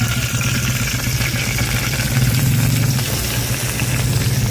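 Spices (chili, shallot, garlic and the like) sizzling steadily as they fry, just put into the pan, with a low steady hum underneath.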